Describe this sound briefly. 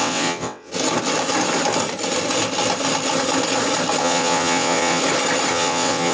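Hand-cranked rotary egg beater whirring and rattling loudly as its gears turn and the beaters whisk batter in a glass bowl.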